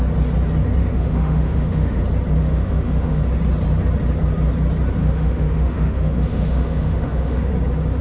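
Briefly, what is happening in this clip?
Inside a 2001 Mercedes-Benz O405NH city bus under way: the engine and drivetrain run with a steady low drone and road rumble.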